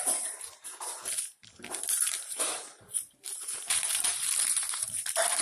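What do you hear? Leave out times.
Crinkly plastic chip bag rustling and crackling in irregular bursts as a hand rummages inside it, close up.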